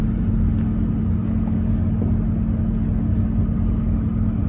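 Steady low background hum and rumble with one constant low tone, and a few very faint ticks.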